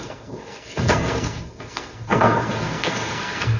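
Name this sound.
metal rack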